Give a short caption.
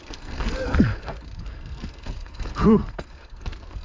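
Mountain bike ridden down a rough, technical trail: tyre noise and uneven knocks and rattles as it rolls over roots and rocks.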